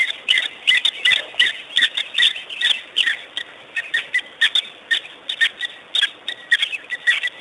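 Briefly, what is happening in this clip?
Frogs at a waterhole calling in fast, repeated pulses, many calls overlapping.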